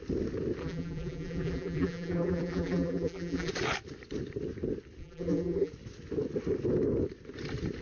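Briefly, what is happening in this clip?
Mountain bike descending a forest dirt trail: continuous muffled rumble and rattle of the tyres and frame over the bumpy ground.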